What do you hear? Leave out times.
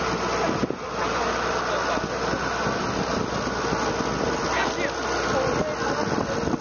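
An engine running steadily, with wind buffeting the microphone.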